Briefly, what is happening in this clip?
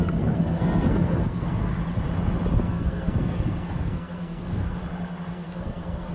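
Two Aerocopter AK1-3 light piston helicopters in flight: a steady engine-and-rotor drone that grows fainter as they fly away.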